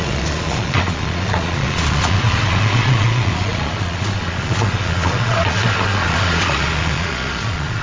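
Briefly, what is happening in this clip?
A cleaver knocking sharply on a wooden cutting board as a fried martabak is chopped into pieces, about half a dozen strokes.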